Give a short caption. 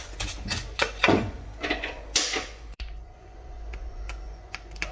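Wooden spatula stirring and scraping dry roasted vermicelli and milk powder around a nonstick frying pan.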